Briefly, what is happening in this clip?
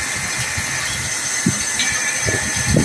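CNC lathe cutting under flood coolant.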